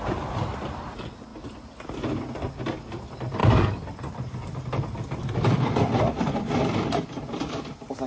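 Footsteps on stone and the handling of empty plastic water jugs at a spring: knocks and scrapes of the jugs, the loudest a sharp knock about three seconds in as a jug is set down on the stones.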